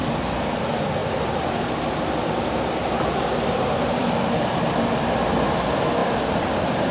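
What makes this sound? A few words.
truck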